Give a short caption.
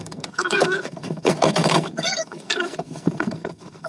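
Old carpet and foam padding being torn up by hand from a motorhome floor: a run of irregular ripping and tearing noises.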